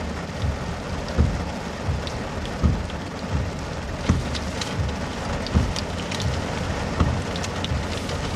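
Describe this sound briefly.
Heavy rain drumming on a car's roof and windshield, a dense steady hiss.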